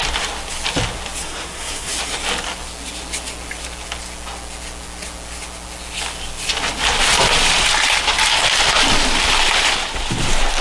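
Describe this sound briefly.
Dry onion skins, roots and stalks rustling and crackling as bunches of garden onions are handled.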